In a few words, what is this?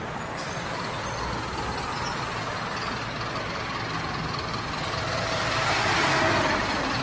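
bus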